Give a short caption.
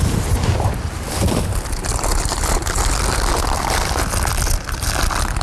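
Aluminium foil crinkling and crackling in irregular bursts as it is folded and crimped into a cooking packet.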